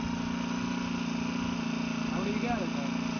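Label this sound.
ice auger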